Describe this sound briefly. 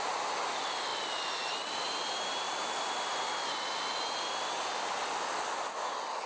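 Corded electric drill boring a hole into a hardwood log.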